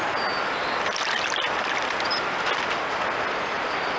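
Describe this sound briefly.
Eastern bluebird's wings fluttering as it drops onto the birdbath rim.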